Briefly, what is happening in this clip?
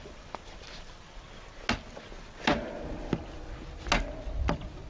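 Heavy cleaver chopping through raw rib meat into a wooden log chopping block: about a dozen sharp, irregularly spaced strikes.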